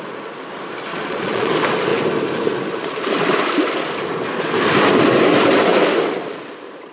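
Sea waves washing: a rushing sound that swells and ebbs several times, loudest a little past the middle, then fades away just before the end.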